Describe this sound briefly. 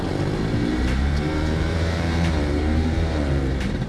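Engine of a 1964 Jiger 152 amphibious six-wheel ATV running on the water.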